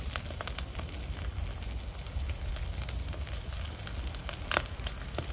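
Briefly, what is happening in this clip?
Miso-marinated redfish fillet sizzling quietly on a wire grill over charcoal in a shichirin, with scattered crackles and pops from the fish and the coals over a low steady rumble.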